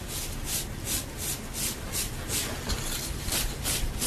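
Rhythmic hissing strokes at about four a second from haircut-roleplay ASMR tools worked right at the microphone. The strokes grow less regular near the end.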